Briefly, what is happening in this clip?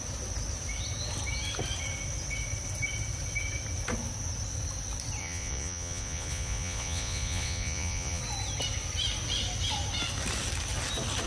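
Outdoor ambience: a steady high-pitched insect drone, with short bird chirps now and then and a few faint clicks.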